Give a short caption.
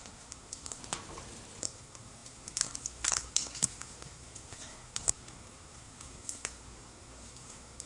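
Cockatiel pecking and husking seeds from a millet spray: irregular small crackles and clicks.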